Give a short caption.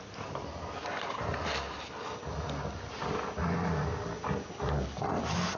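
Two golden retrievers play-growling low and in short spells while tugging on a sock between their jaws.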